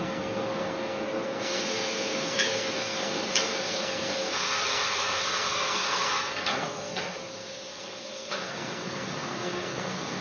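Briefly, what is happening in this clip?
Workshop background noise.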